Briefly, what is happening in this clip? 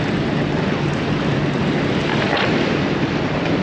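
Steady wind noise on the microphone over the sea.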